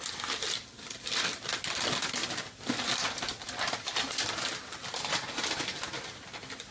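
Newspaper crinkling and rustling as it is unwrapped from around a drinks can: a run of short crackles that dies down about six and a half seconds in.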